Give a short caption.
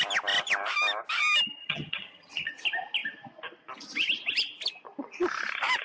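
Common myna singing: a busy, varied run of whistles, quick rising and falling notes and sharp clicks.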